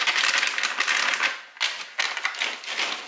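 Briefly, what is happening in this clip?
Dry pastry-cream powder being shaken out of a paper sachet into a mixing bowl: a dense, rapid crackle of sachet paper and falling powder.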